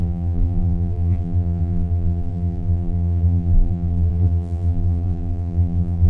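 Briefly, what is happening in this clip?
Steady low rumble of a car's road and engine noise heard from inside the cabin while driving slowly through town.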